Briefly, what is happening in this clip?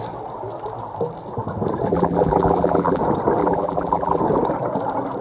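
A scuba diver breathing through a regulator underwater.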